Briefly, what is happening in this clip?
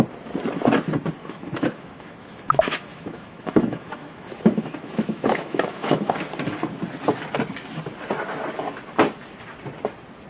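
Paper gift packaging being handled and opened: rustling, crinkling and tearing paper with scattered light taps.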